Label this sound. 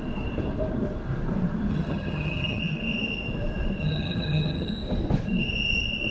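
train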